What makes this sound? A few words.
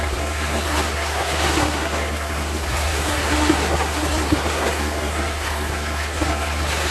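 waves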